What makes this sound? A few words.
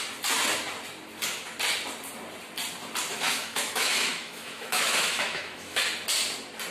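plastic packaging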